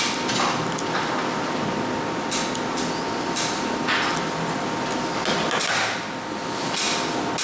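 Handling noise from a small plastic wireless microphone receiver turned over in the hands close to the microphone: scattered rustles, clicks and knocks, with a quick cluster of sharper knocks about five and a half seconds in.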